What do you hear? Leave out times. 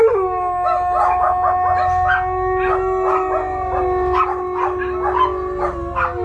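German Shepherd howling: long held howls broken by short yips and falling calls.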